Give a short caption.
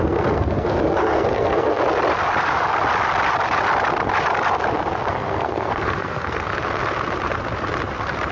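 Wind and road noise from a car being driven: a steady noisy rush that rises and falls in level.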